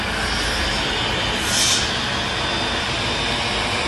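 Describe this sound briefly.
Steady outdoor background noise, an even rumble and hiss of the kind distant traffic makes.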